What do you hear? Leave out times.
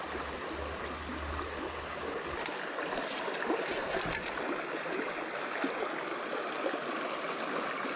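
Creek water flowing and trickling steadily over a shallow riffle. A few sharp clicks from handling the baitcasting reel and rod stand out.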